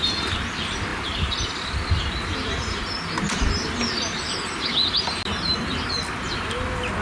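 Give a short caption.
Small songbirds chirping and twittering outdoors: many short, quick calls from several birds over a steady background hiss.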